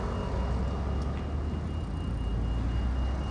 Embassy of the Russian Federation - "Stop Putin, Stop the War!"
England, United Kingdom